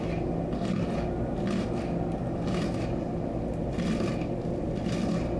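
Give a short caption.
Kitchen knife chopping scallions on a wooden cutting board.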